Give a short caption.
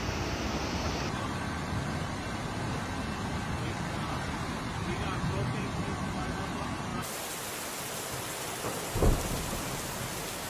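Heavy rain and rushing floodwater.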